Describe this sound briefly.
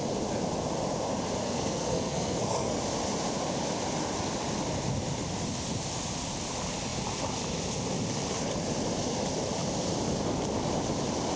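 Ocean surf breaking and washing up the beach, a steady rush of waves.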